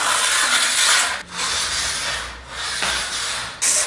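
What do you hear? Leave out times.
Hand sanding or abrasive rubbing, done in back-and-forth strokes.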